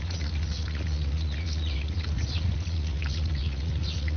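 Outdoor ambience: scattered short bird chirps over a steady low hum, with a faint pouring or trickling of water.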